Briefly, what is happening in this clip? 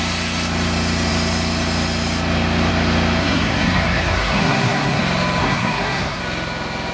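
Bead-insulation injection machine running steadily, with air and insulation beads hissing through the hose and gun into the wall cavity.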